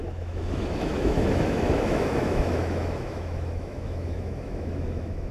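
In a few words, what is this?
ocean waves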